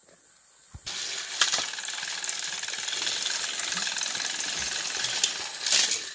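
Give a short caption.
Battery-powered Thomas & Friends toy train engines running: a steady whirring rattle of small motors and plastic gears.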